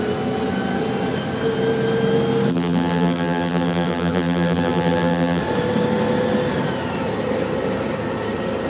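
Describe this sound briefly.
A Volvo B7TL double-decker bus heard from inside the lower saloon, its engine running with the whine of its Voith automatic gearbox.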